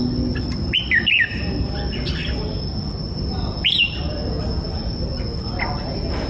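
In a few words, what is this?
bulbul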